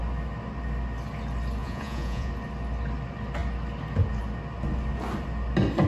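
Milk pouring from a plastic gallon jug into a glass measuring cup, followed by a few sharp knocks near the end, the loudest a pair close together.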